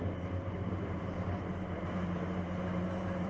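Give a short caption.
Driverless airport people mover heard from inside the car while it runs steadily through its tunnel: a continuous low drive hum with rolling noise from the wheels on the guideway.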